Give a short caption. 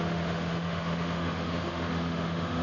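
Garden tractor's engine running hard under load as it pulls a weight sled.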